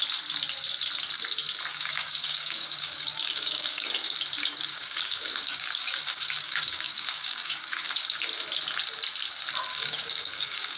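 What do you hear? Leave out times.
Sliced onion and garlic sizzling in hot oil in an aluminium pot, a steady sizzle full of small crackles, with a spatula stirring and scraping through them.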